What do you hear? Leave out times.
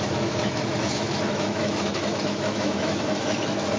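Naswar tobacco grinding machine running steadily: a continuous mechanical hum with a light clatter.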